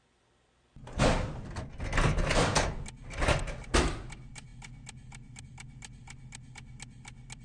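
Metal filing-cabinet drawer dragged open in several loud sliding scrapes, starting about half a second in. Then rapid, even ticking, about five ticks a second, over a low hum.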